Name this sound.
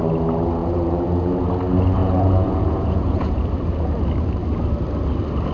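engine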